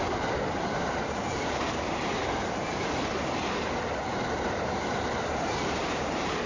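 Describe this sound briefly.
Limited express electric train passing through a station at high speed without stopping.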